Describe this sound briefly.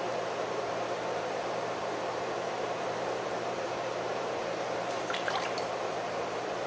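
Electric potter's wheel spinning steadily with a low hum, while wet hands work the clay wall of the pot, giving a soft, wet squishing.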